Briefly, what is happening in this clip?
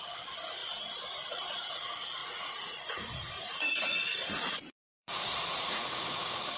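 Paratha frying in oil on an iron tawa, a steady sizzling hiss.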